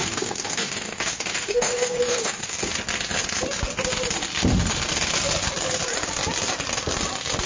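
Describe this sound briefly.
Firecrackers crackling, a dense run of rapid small pops.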